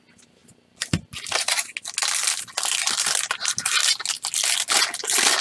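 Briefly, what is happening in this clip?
Foil wrapper of a 2018 Topps Chrome baseball card pack torn open and crinkled by hand.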